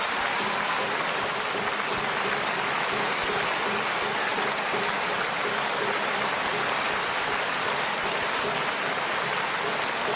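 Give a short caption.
Concert-hall audience applauding steadily, the even clatter of many hands clapping.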